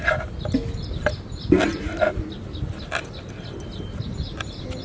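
Kitchen knife chopping fresh coriander on a wooden cutting board: irregular sharp knocks of the blade, a few a second. A couple of short, faint cries sound in the background.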